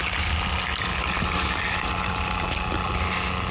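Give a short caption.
Greeshow portable electric water filter pump running with a steady hum, with scattered small ticks and gurgles as it pushes air out of its lines just after starting up.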